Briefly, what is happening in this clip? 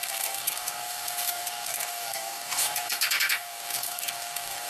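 Hand wrenches working the screw of a C-frame ball joint press to force the lower ball joint out of the cast iron knuckle: a run of sharp metal clicks and clanks.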